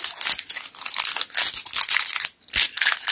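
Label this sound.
plastic wrapper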